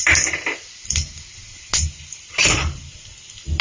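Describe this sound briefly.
Cumin seeds and asafoetida crackling in hot ghee in a kadhai, the tempering (tadka) stage: irregular sharp pops over a faint sizzle.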